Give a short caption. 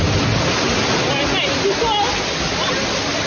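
Steady rushing of Annandale Waterfall.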